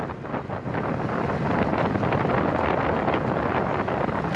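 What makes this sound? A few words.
motorbike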